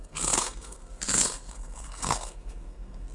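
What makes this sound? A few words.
chewing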